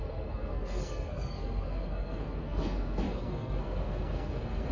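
Diesel trains rumbling steadily at a station platform, with several short high hisses about half a second in, past the middle and near the end.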